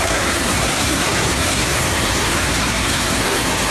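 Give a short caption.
Heavy rain pouring steadily onto flooded pavement, a dense even hiss.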